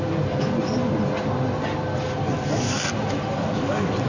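Low room noise at a lull: a steady faint hum with indistinct background murmur, a few small clicks, and a brief rustle about three seconds in.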